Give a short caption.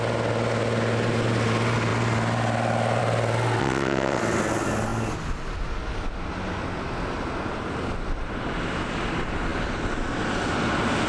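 Diesel farm tractors driving past one after another.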